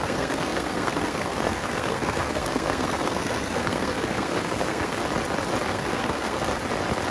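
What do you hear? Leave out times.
Heavy rain falling steadily on the open water of a pond and on the umbrella fabric overhead, an even, unbroken downpour.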